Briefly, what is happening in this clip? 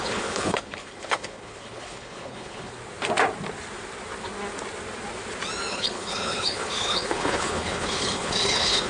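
Honeybees buzzing in a steady hum, with a few sharp knocks.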